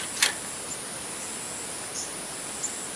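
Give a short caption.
Steady high-pitched insect chorus.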